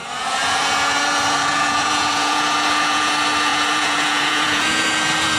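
Electric heat gun switched on, its fan and motor spinning up to a steady whine over a rush of blown air, with a small step up in pitch about five seconds in.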